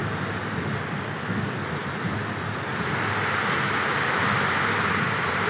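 Football stadium crowd roaring steadily, swelling louder about halfway through as an attack moves toward the goal.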